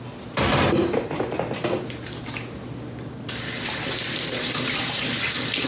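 A loud clatter of knocks about half a second in, then a kitchen faucet is turned on about halfway through and water runs steadily into the sink as hands are washed.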